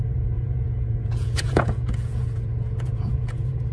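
Paper pages of a paperback coloring book being handled and turned: a few soft rustles and one sharper flap a little under two seconds in, over a steady low hum.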